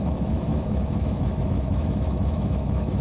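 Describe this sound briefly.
Supermodified race car's small-block V8 engine heard from the open cockpit, running at low speed.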